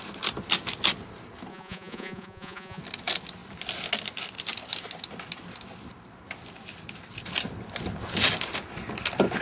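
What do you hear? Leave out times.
Backpack straps and buckles being handled and adjusted: irregular rustling, scraping and sharp clicks in bursts.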